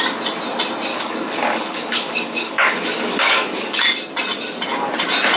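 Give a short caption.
Chopsticks and spoons clinking and scraping against ceramic plates and bowls while eating, in irregular clicks and knocks, over a faint steady hum.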